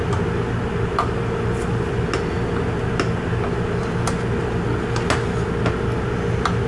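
Light, irregular clicks as a small plastic-housed buzzer speaker is handled and pressed onto a circuit board, its pins being seated in the through-holes, over a steady low hum.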